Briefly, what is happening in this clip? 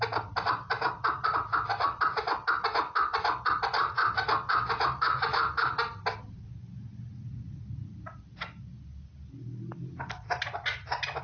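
Female chukar partridge calling in two long runs of rapid, chattering notes.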